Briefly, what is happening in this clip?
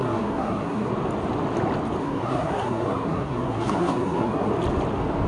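Fast-flowing, muddy river rushing steadily over rapids: a constant full rush of moving water, with now and then a small splash breaking through.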